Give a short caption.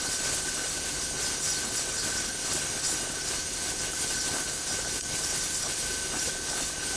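Steady electrical hum and hiss with a faint, slightly wavering whine.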